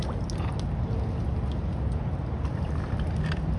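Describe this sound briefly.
Floodwater draining down a clogged storm drain, a steady low rush with scattered small splashes as a stick is poked through the leaves and debris over the drain.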